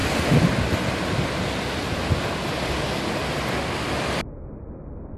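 Sea waves breaking and washing over coastal rocks, a full rushing surf with wind buffeting the microphone. About four and a half seconds in, the sound turns abruptly quieter and muffled, a deep dull rush, as the surf audio is slowed down for slow motion.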